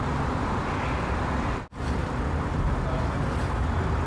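Steady city street noise: a low traffic rumble. It cuts out for an instant about two seconds in.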